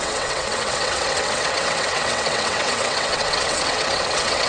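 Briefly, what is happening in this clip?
A steady, dense rattling clatter, like a machine running, at an even level throughout.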